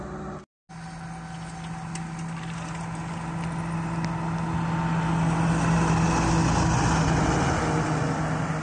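A Tata diesel box truck approaching and driving past close by on the highway, its engine hum and tyre noise building to a peak about six seconds in, then easing as it moves away, with another rush of tyre hiss near the end. The sound cuts out completely for a moment just under a second in.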